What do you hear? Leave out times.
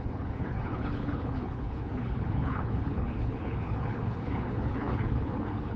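Motorcycle riding along a highway: steady engine, tyre and wind noise.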